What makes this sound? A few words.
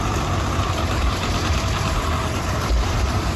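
vehicle engine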